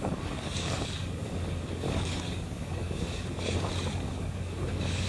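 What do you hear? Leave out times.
Small fishing boat's motor running steadily at trolling speed, with wind buffeting the microphone and water splashing along the hull.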